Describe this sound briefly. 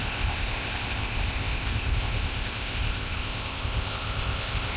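Model trains running on a home layout.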